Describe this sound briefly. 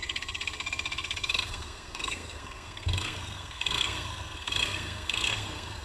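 Yamaha motorcycle's air-cooled single-cylinder engine running at idle with a loud top end, the riders' complaint, though its oil has been checked and is fine.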